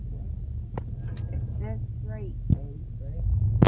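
Steady low rumble of a moving car heard from inside the cabin, growing louder near the end, with a couple of sharp clicks.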